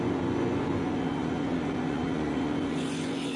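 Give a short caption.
CNC wood lathe's motor-driven circular saw blade cutting a spinning wooden baseball bat blank, a loud steady machine whine with the rush of wood being cut.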